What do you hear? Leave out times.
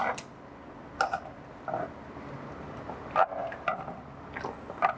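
Wooden chopsticks clicking and knocking against the hotpot and its broth well as beef is dipped.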